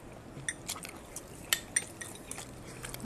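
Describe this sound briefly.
Close-up chewing and eating of fried South Indian snacks.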